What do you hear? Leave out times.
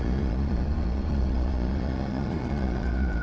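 Interior ride noise of a BART train at speed: a loud, steady rumble with a low hum.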